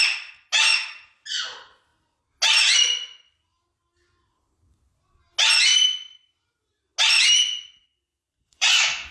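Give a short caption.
Alexandrine parakeets calling loudly.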